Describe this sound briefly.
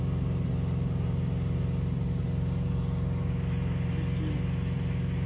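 Car engines running steadily, a constant low engine hum with no revving.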